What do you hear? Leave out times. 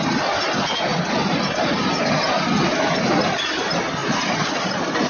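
Small square baler and Bale Baron bale accumulator working in hay: a steady mechanical clatter and rattle, with a couple of brief high squeals.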